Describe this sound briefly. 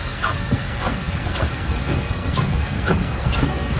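Victorian Railways K class 2-8-0 steam locomotive K163 rolling slowly past close by: a low rumble of wheels and running gear with scattered clicks and a thin high squeal, growing louder as it draws level.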